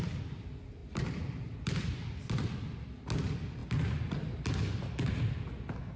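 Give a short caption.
Basketball dribbled on a hardwood gym floor.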